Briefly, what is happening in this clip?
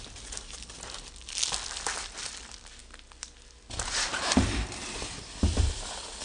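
Plastic bubble wrap crinkling and crackling as wrapped packages are handled, lifted out of a cardboard box of foam packing peanuts and set down on a table with a few dull thumps. The handling comes and goes irregularly, with short pauses between.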